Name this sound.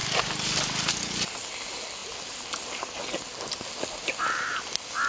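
bird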